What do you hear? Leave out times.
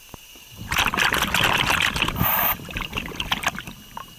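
Air bubbles from a scuba diver's regulator exhaust crackling past the camera underwater as he breathes out on descent, in three long bursts with quieter inhalation gaps between.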